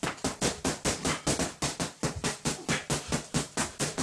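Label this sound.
punch bag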